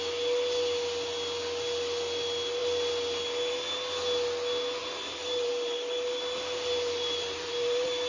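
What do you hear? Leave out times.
Vacuum cleaner running steadily, its hose wand drawn over a cat's fur to suck up loose hair and fleas: a constant whine over rushing air, wavering slightly in pitch.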